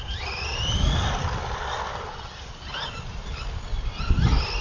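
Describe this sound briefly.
ZD Racing Rocket DTK16 1/16 brushless RC truck's electric motor whining in repeated bursts of throttle, the pitch rising with each acceleration, with a rush of noise as it runs on asphalt.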